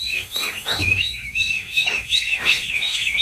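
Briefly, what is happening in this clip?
A flock of 16-day-old ducklings peeping, with many short, high calls overlapping.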